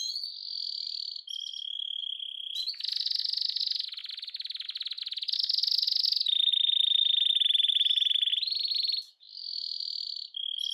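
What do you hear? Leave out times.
Domestic canary in breeding condition singing.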